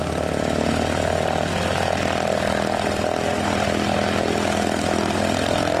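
Piston engine of a propeller aircraft running steadily on the ground, with an even, unchanging pitch.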